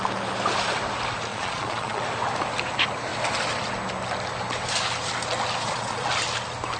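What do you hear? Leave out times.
Water splashing and lapping as a seine net is hauled through the shallows, with many short irregular splashes, over a steady low hum.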